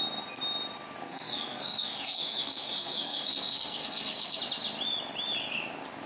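A songbird singing: a fast, high trill of repeated chirps starting about a second in and running for several seconds before fading, over faint background noise.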